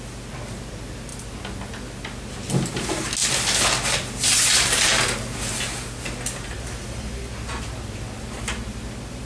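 A few seconds of rustling and clicks, loudest around the middle, over a steady low hum.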